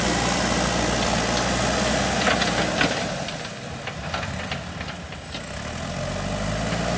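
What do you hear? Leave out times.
JCB backhoe loader's diesel engine running under load as the front bucket pushes soil.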